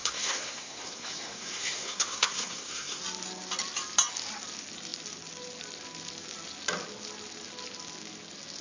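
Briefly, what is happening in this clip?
Food sizzling on a hot teppanyaki iron griddle, a steady hiss, with frequent sharp clicks and scrapes of metal spatulas working on the plate.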